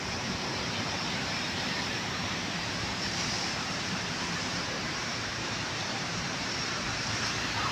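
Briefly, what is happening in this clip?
Sea surf breaking and washing over rocks: a steady, even rushing.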